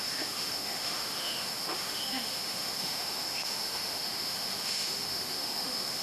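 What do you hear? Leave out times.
Insects chirring in a steady high drone.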